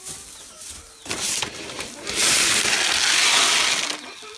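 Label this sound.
chickens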